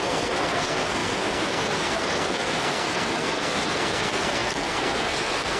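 Tsunami floodwater rushing through a town: a loud, steady, even rush of water.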